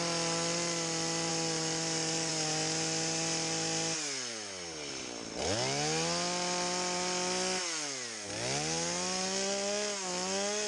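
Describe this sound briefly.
Two-stroke chainsaw fitted with a small dime-tip carving bar, running at high revs; its pitch drops sharply and climbs back several times, wavering while the bar's nose cuts. The saw is nicking short angled cuts into the wood with the tip of the bar to make a morel mushroom's ridged texture.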